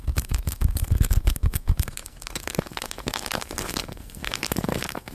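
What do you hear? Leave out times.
Plastic wrapper of a pocket pack of tissues crinkled and squeezed right against the microphone: a dense, irregular run of crackles and crinkles.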